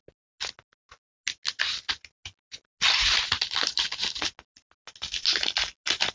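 Paper rustling and crinkling as the stiff pages and torn-edged paper pockets of a handmade junk journal are handled and turned, with light taps and scrapes. The longest rustle comes about three seconds in, followed by a run of crackles.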